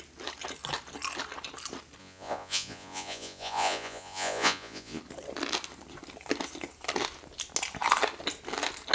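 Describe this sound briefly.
Close-miked chewing and crunching of breaded fried chicken fingers, with irregular crisp crunches throughout.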